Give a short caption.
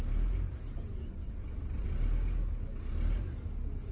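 Scania Visionaire double-decker bus running along the road, heard from inside the lower deck as a steady low engine and road rumble.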